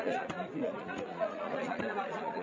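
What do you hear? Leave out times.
Many voices talking over one another in a busy crowd, with scattered short clicks and knocks, which fit the knife striking the wooden chopping block.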